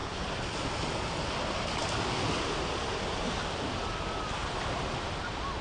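Small waves breaking and washing up a sandy beach in a steady hiss of surf, with wind buffeting the microphone.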